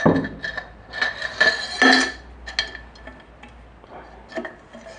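Motorcycle front fork tube and its internal parts clinking and knocking against metal as the tube is handled on a steel workbench, with a thin metallic ring after the knocks. The loudest knock comes about one and a half seconds in; a few lighter clinks follow near the end.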